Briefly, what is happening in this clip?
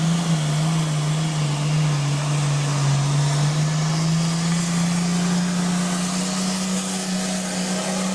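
International pulling tractor's diesel engine running at high revs under load as it drags the weight sled.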